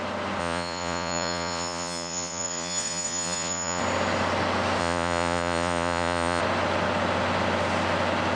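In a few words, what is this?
diesel locomotive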